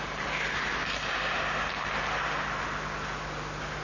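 Ice hockey skates scraping and carving on the ice, swelling for a couple of seconds, with a few faint clicks, over a steady low electrical hum.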